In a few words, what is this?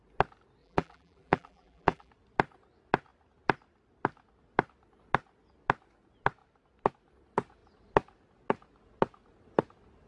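wood chopping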